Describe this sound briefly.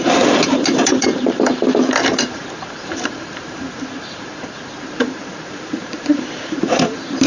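Small metal clicks and rattling from hand work on a Motobécane AV89 moped engine's piston, as a 13 mm piston-pin circlip is fitted.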